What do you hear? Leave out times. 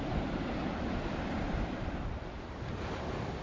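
Sea surf breaking and washing up a sandy beach, with wind buffeting the microphone.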